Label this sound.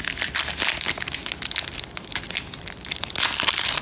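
card pack wrapper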